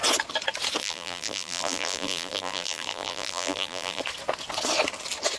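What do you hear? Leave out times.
Close-miked eating sounds of a person chewing a rice-stuffed chicken wing, with wet lip-smacking and finger-sucking. There are continual small sticky clicks throughout.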